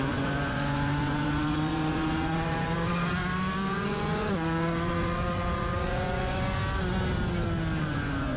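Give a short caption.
Aprilia RS250's two-stroke V-twin racing engine at full throttle, its pitch climbing through each gear and dropping sharply at several upshifts.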